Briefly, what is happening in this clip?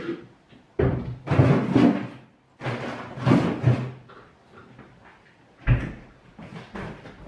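Groceries being put away in a kitchen: cupboard doors opening and shutting with knocks and handling noise, in several separate bursts.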